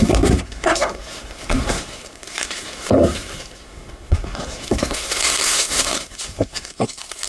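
Plastic bag and bubble wrap crinkling and rustling as a wrapped item is lifted out of a cardboard box and unwrapped by hand, with a dull thump about three seconds in.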